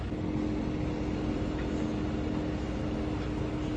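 Vacuum truck running steadily, engine and pump noise, with a steady hum coming in about a third of a second in.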